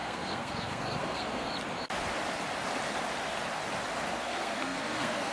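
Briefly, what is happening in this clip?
River water rushing steadily over rocks.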